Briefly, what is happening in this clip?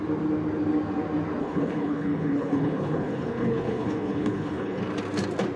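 A small motor running with a steady hum whose pitch wavers slightly.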